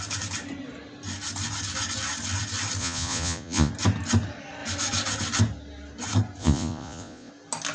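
The solder side of an inverter circuit board being scrubbed with a hand tool to clear off loose bits of solder: a steady scratchy rubbing, then several sharp knocks around the middle.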